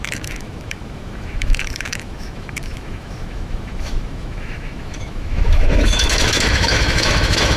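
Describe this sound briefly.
A few faint clicks and knocks of handling.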